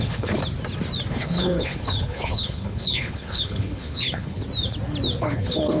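Chickens: a faint, steady run of short high falling chirps, two or three a second, with a few low clucks mixed in.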